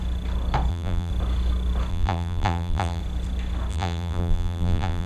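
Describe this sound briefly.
Chalk tapping and scraping on a chalkboard while a chemical structure is drawn.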